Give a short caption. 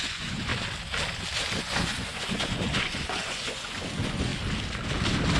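Mountain bike descending a dirt trail covered in dry leaves: wind buffeting the onboard camera's microphone, tyres rolling over leaves and dirt, and the bike rattling over bumps.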